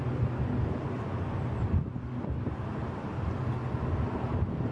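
Jet engines of an Airbus A321-200 running with a steady low rumble as the airliner moves onto the runway for takeoff, with wind buffeting the microphone.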